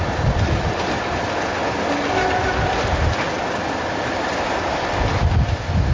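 Greater Anglia Stadler FLIRT Class 755 multiple unit running along the track as it moves away. Low gusts of wind buffet the microphone near the start and again near the end.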